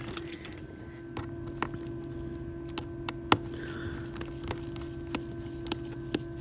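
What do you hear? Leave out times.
Light, irregular clicks and taps of a precision screwdriver on the tiny screws and metal brackets inside an iPhone 7 as it is taken apart.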